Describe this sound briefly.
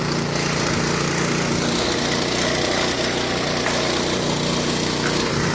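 Small engine of a portable water pump running at a steady speed, with water gushing from its discharge hose and splashing over rock.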